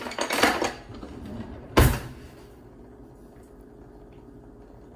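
Quick scraping shakes as ground pepper is shaken from a small steel cup over a bowl, then a single sharp knock about two seconds in.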